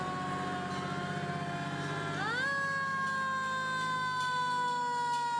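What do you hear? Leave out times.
Several antique fire trucks' mechanical sirens wailing and overlapping: each winds up quickly.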